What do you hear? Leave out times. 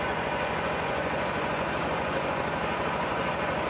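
A boat's engine running loudly and steadily at an even pitch while the boat is under way.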